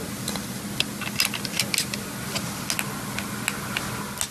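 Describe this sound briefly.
Keys of a Buffalo BSKBW10BK wireless keyboard clacking as they are pressed.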